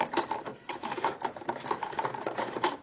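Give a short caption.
Hard plastic surprise-egg capsules clattering and knocking against each other and the plastic LEGO storage box as a hand stirs through them.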